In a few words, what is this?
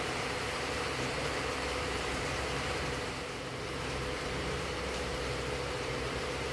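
machine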